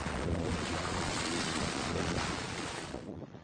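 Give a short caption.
Sea waves breaking and washing over sand and a rocky ledge, with wind buffeting the microphone in gusts.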